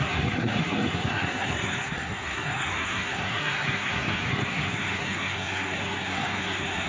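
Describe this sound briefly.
Engine running.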